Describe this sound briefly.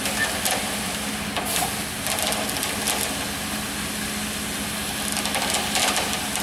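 Concrete mixer truck running steadily with a low hum while it discharges concrete down its chute, with scattered short scrapes and knocks from the work around it.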